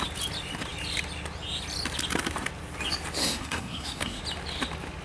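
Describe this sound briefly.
Catfish being dropped into and flapping in a plastic bucket.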